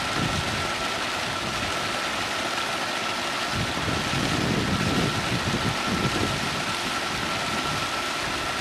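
Water boiling up in a large plume at the surface of a tank, a steady churning rush with an uneven low rumble and a thin constant tone running through it.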